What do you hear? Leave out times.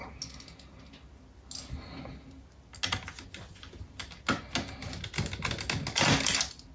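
Small clicks, taps and rattles of hand work inside an open 2011 MacBook Pro: a small screwdriver turning the fan screws and parts being handled.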